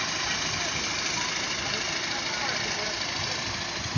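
Steady street ambience dominated by the low hum of car engines from traffic and the car park below.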